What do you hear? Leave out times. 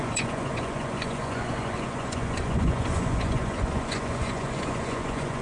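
A few light metal clicks and taps as a C-clamp and an old brake pad are fitted against a brake caliper, over a steady low rumble.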